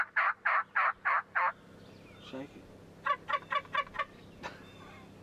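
Hen turkey yelps on a mouth call, an even run of about three yelps a second that stops a little over a second in. Near three seconds in, a shaken gobble tube call gives a short, quick gobbling rattle of about six notes.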